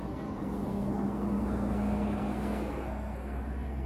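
A motor vehicle's engine hum swelling and fading as it passes by, over steady city street noise.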